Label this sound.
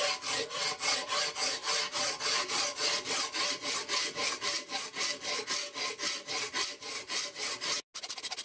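hand file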